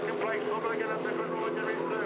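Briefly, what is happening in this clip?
Several solo racing motorcycles running flat out on a sand beach track, engines revving hard through the turns.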